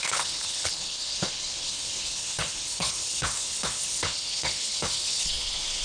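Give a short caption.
Machete blade striking and splitting bamboo.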